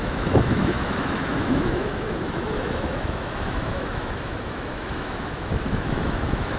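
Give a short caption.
Gusty wind rumbling on the microphone over the hiss of surf.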